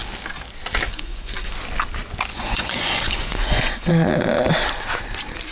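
Cut-out paper pieces being shuffled and handled, rustling with scattered light taps and clicks. About four seconds in comes a short wordless hum from the crafter.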